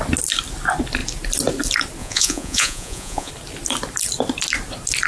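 Close-miked ASMR mouth sounds mimicking eating: wet lip smacks, tongue clicks and chewing, in quick irregular snaps.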